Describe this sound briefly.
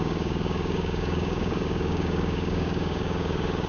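Small gasoline engine on a concrete power buggy running steadily just after an oil change, run to check the oil level.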